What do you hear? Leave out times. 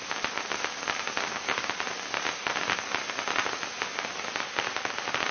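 Bright Star Wizards Wands hand-held fountain firework burning: a steady hissing spray of sparks, peppered with many rapid small crackles.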